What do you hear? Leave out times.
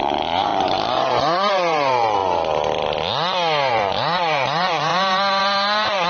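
Two-stroke chainsaw running hard and cutting into a sengon trunk, its engine speed rising and falling as the chain bites.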